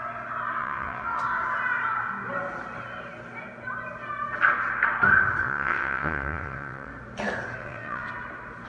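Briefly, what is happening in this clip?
Ice hockey practice on an indoor rink: a steady low hum under occasional sharp knocks and scrapes of pucks, sticks and skates on the ice.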